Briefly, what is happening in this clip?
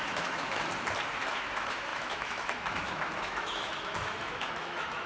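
Spectators applauding: a steady patter of many hand claps in a large sports hall.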